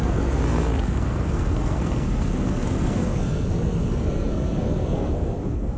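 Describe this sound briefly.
Paramotor engine and propeller running steadily, with wind on the microphone.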